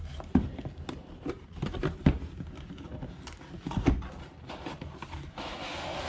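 Cardboard packaging being handled: scattered light taps and knocks, then a steady scrape lasting about two seconds near the end as a small cardboard box is slid and worked open.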